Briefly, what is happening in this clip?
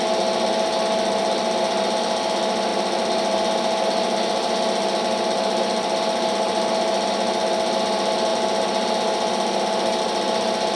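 Film projector running: a steady mechanical whirr and clatter with a constant hum, the sound of a silent home movie being transferred by projecting it.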